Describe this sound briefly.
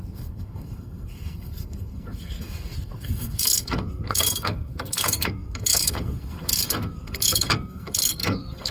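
Large ratchet wrench clicking as it runs a new hub nut down onto the axle.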